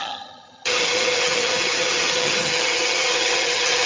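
Vacuum cleaner running steadily, its hose and wand sucking up small scraps of debris from an aluminium boat's deck, with a steady hum under the rushing air. It starts abruptly about a second in.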